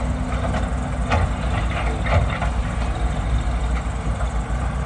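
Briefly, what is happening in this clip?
Diesel engines of hydraulic excavators, a Caterpillar 320B L among them, running steadily while digging, with scattered sharp clanks of the bucket on rock.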